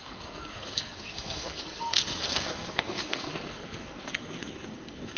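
Cross-country skis and poles on packed snow: a scraping swish with a few sharp clicks, the loudest group about two to three seconds in.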